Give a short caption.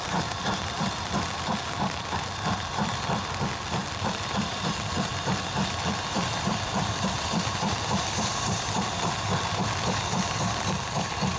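Steam locomotive pulling away from a standstill.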